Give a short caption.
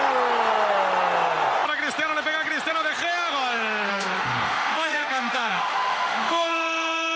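Football TV commentators screaming a goal: long drawn-out shouts over stadium crowd noise.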